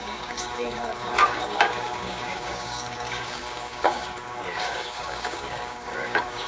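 A spatula stirring chicken in a thick, creamy tomato sauce in a non-stick frying pan, with four sharp knocks of the spatula against the pan over a faint steady hum.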